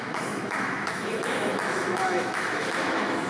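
Hand claps in a steady rhythm, about three a second, with voices murmuring underneath.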